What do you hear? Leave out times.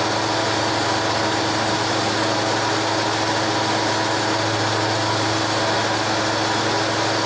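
Film projector running: a steady mechanical whirr with a constant hum, unchanged through the picture cut.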